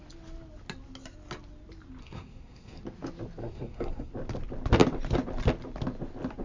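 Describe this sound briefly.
A toddler's fork knocking and scraping on a plastic high-chair tray and divided plate.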